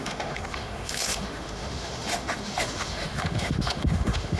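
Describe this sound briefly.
Giant panda cub chewing and snapping fresh bamboo: irregular crunching and cracking.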